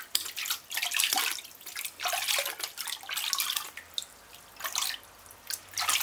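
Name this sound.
water splashing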